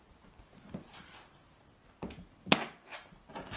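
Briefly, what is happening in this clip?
Shiba Inu sniffing and pawing at a person's closed fists on a box top, picking the hand that hides the treat.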